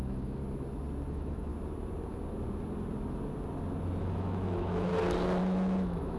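Car engine and tyre noise heard from inside the cabin as the car accelerates. There is a brief rush of noise about five seconds in.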